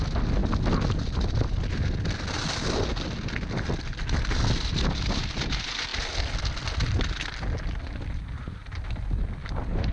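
Wind buffeting the action-camera microphone in a loud low rumble, over a Commencal Meta SX mountain bike rolling fast down loose gravel and stones, its tyres crunching and the bike rattling with many sharp clicks.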